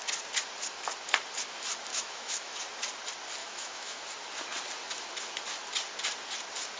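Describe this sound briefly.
Paintbrush dabbing and stroking paste onto a paper-mache figure.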